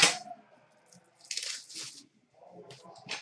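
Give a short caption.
A sealed pack of trading cards being torn open and handled: irregular tearing and crinkling with sharp snaps.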